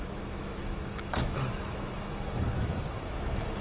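A car door shutting once, a single sharp thud about one and a half seconds in, over a low steady hum.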